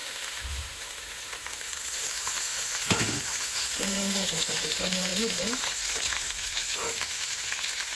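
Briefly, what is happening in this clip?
Hot cooking oil sizzling and frying steadily.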